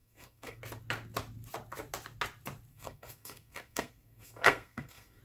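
A deck of tarot cards being shuffled by hand: a quiet, irregular run of quick card clicks and slaps, several a second, with one louder slap about two-thirds of the way through.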